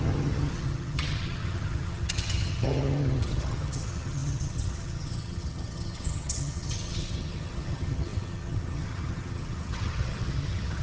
Calgary old seafood market action 03
sound action in the empty cooler room at the former seafood market of Calgary
Alberta, Canada